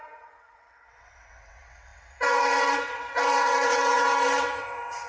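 Air horn of an EMD WDP4 diesel-electric locomotive sounding twice, a short blast then a longer one, over the low rumble of its 16-cylinder two-stroke diesel engine.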